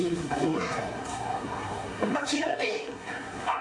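Speech only: a man preaching emphatically into a handheld microphone.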